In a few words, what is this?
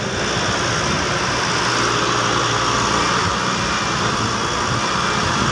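excavator engine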